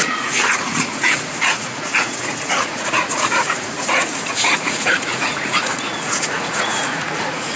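Two dogs play-fighting, with a quick run of short yips and panting that thins out over the last couple of seconds.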